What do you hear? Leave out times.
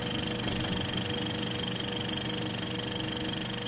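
Steady mechanical whir with a low hum and a high whine.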